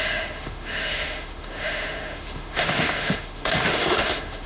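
A set of coasters handled in the hands, clicking and clattering against each other in a short cluster about three to four seconds in.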